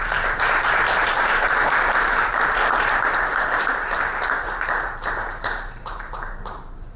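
Audience applauding, the clapping dense at first and thinning out, dying away over the last few seconds.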